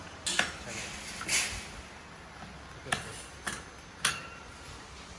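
Plastic feeder cup clicking and knocking against the wire bars of an iron-wire bird cage as it is fitted on: about five sharp clicks over a low steady hum.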